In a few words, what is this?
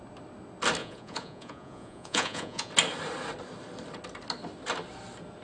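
printer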